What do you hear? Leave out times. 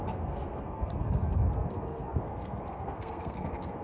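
Small birds giving many short, high chips and twitters over a steady low rumble.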